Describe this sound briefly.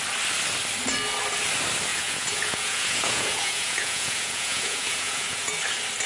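Spiced potatoes and tomato frying in oil in a kadai, with a steady sizzle and a few light clicks of a metal spatula against the pan.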